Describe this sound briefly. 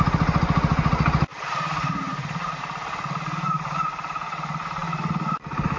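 A motorcycle engine running at a steady cruise with an even low firing beat as it rides along a dirt lane.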